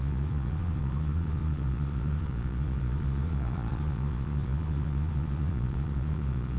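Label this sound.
truck engine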